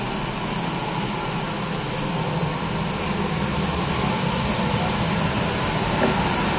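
A mechanical fan running steadily, growing slowly louder, with a faint click near the end.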